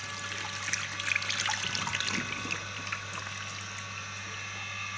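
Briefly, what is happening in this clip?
Tap water running steadily into a washbasin and splashing over a parakeet held under the stream for a bath.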